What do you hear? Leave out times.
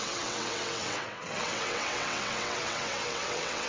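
Monster truck engine revving hard as the truck is driven through a freestyle run.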